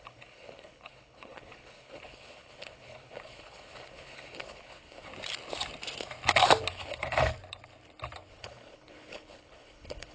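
A person walking through tall dry grass: rustling and small knocks of footsteps and brushing stalks, with a much louder stretch of rustling and scraping against the microphone about five and a half to seven seconds in.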